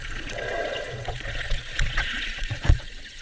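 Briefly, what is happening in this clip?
Muffled underwater sound heard through an action camera's waterproof housing: water swishing and bubbling, with scattered clicks and a few low knocks as a hand handles the case.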